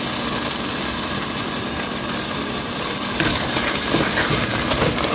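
A steady kitchen hiss, joined about three seconds in by light clicks and scrapes of a utensil against pots and dishes as food is handled.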